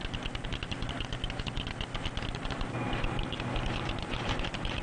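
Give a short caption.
Linotype hot-metal typesetting machine keyboard being typed on rapidly: a dense, continuous clatter of key clicks over a steady low hum.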